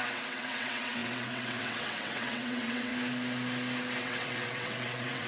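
Small electric airplane motor turning a propeller on a model rail car, a steady whirring hum as it pulls a train of O-gauge cars around the track.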